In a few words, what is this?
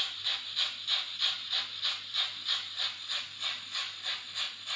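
model train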